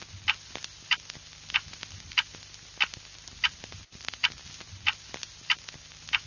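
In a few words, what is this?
clicks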